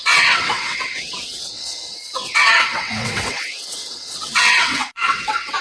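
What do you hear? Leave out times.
Chickens clucking, with a rooster crowing.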